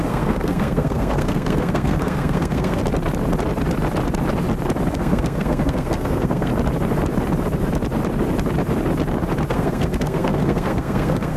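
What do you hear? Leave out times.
Steady wind rushing over the microphone aboard a motorboat underway, with the noise of the running boat and water beneath it.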